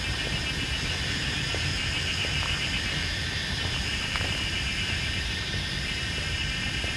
桃米溪, 桃米里 Puli Township - Walking along beside the stream
Walking along beside the stream, Cicadas sound, Dogs barking, Brook
Zoom H2n MS+XY